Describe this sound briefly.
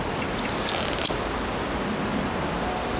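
A pocket lighter being struck.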